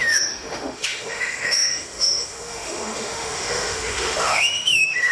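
Caged tledekan flycatcher singing short phrases of clear whistled notes, some sliding down or up between pitches, in three bursts: at the start, around one and a half seconds in and about four and a half seconds in. A steady noisy hum runs underneath.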